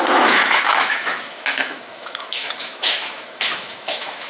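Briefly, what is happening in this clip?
Hands crinkling and rustling makeup packaging.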